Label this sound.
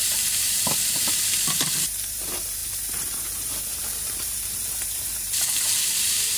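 frying food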